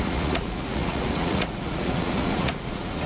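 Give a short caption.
Closed-loop cooling tower running, its fans and water spray making a steady rushing noise, with a few faint clicks.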